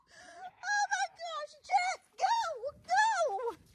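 A woman's high-pitched, wordless frightened squeals, about five short cries in a row that each rise and then fall away.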